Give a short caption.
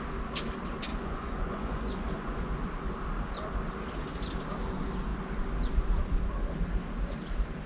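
Wetland ambience: many short bird chirps and calls scattered through, over a steady high insect trill and a low rumble.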